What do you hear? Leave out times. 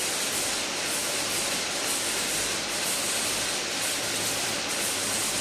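Fully automatic chain link fence weaving machine running: a loud, steady mechanical noise with fast repeating ticks from the wire-weaving mechanism.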